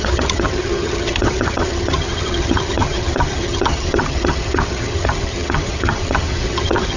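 A faint, irregular series of small sharp clicks and ticks, about three a second, over a steady low hum.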